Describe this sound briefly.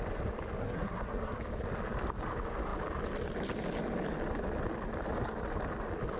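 Wind buffeting the microphone over the steady rumble of mountain bike tyres rolling fast on a gravel track, with small knocks and rattles from the bike.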